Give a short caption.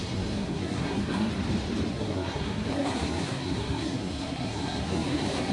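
Freight train of covered hoppers and boxcars rolling past at a grade crossing, a dense rumble of steel wheels on rail.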